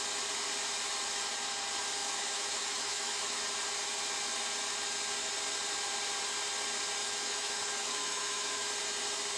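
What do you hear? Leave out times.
CNC router spindle running steadily as a V-bit engraves film-faced plywood about 1 mm deep, together with the vacuum table's pump holding the board down. It is a constant, even machine noise: a steady hum-like tone under a strong high hiss, with no pauses or changes.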